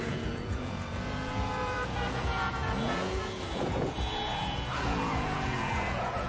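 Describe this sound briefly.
Film chase sound: car and motorcycle engines revving and sweeping past, rising and falling in pitch, with tyres skidding.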